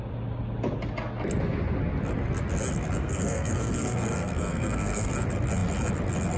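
Power drill running steadily as a thin bit drills the oil thrower hole through the end of a Rolls-Royce Merlin camshaft and its drive gear. It starts about a second in, after a few light handling clicks.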